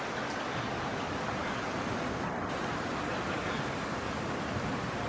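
Steady city street background noise: a constant rumble and hiss of traffic with no distinct events.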